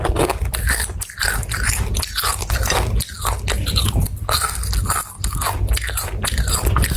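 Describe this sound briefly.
Chewing and crunching crispy fried grasshoppers close to the microphone: a steady run of irregular crackly crunches.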